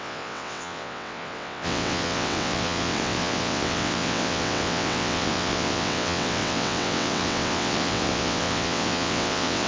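Steady rush of falling and flowing water from Vernal Fall and the Merced River, an even hiss. It drops away to a fainter hiss for about two seconds near the start.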